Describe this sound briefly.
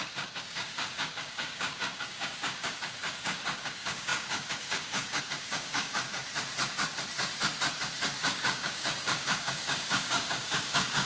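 Victorian Railways K class 2-8-0 steam locomotive working under steam, its exhaust chuffing in a quick, even rhythm with a hiss of steam. It grows steadily louder as it approaches.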